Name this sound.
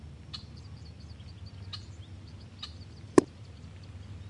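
air rifle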